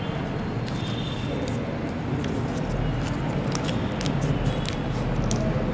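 Folded origami paper handled and creased by hand, giving short scattered crackles and clicks over steady background noise and a low hum.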